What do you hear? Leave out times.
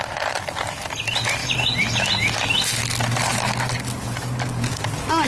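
Small plastic bags of craft beads rustling and crinkling as they are opened and picked through, with small clicks.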